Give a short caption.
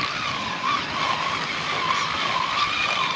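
Spinning reel being cranked.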